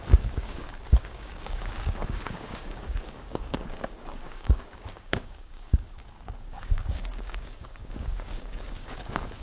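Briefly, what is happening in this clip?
Several people walking through dry grass: irregular crunching footsteps and rustling stalks, with wind rumbling on the microphone.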